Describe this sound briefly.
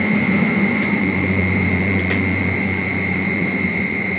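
Crane wind-speed alarm buzzer sounding continuously as one steady high tone, the warning that wind has passed 21 m/s. Beneath it runs a low machinery hum, with a few faint clicks.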